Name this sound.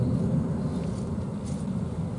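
bird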